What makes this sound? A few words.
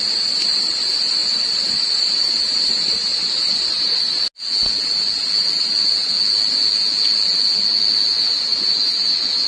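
crickets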